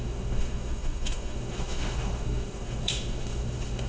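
Close-miked chewing of food, with a few sharp wet mouth clicks, over a faint steady low hum.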